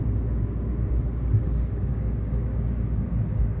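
Steady low rumble of a car's engine and tyres heard from inside the cabin while driving along a town road.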